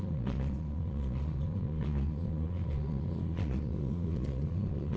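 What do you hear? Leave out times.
Inside a Newag Impuls 2 electric multiple unit under way.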